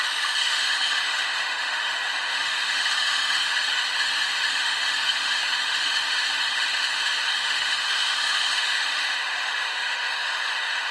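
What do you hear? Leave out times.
Model diesel locomotive's sound decoder playing a BR Class 33 diesel engine sound through a small speaker, thin with no bass.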